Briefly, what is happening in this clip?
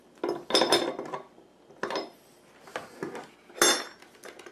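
Irregular knocks, clunks and metallic clinks of a steel trailer-hitch ball mount, its pin and a heavy wooden mount block being handled and set down on a tabletop, in several spells of clatter with short lulls between.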